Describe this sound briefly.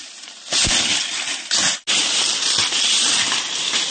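Machete chopping through tall, dry grass stalks by hand.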